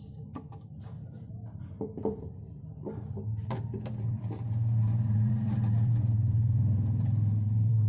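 Light plastic knocks and clicks as a PVC skimmer pipe is fitted into the pond's floor-drain socket. From about three and a half seconds in, a steady low hum swells up and becomes the loudest sound.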